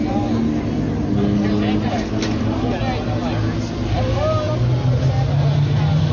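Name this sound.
race car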